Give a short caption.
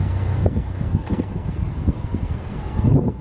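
Race convoy vehicles, a support truck and motorcycles, passing on the road.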